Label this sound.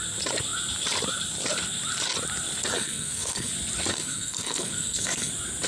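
footsteps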